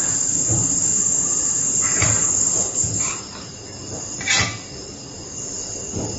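Metal spatula spreading sticky jaggery-coconut filling across a steel plate: a few faint scrapes, then a short sharp click about four and a half seconds in, over a steady high-pitched whine.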